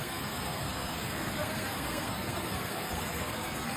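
Muddy floodwater rushing past in a fast torrent: a steady, dense rushing noise with a heavy low rumble.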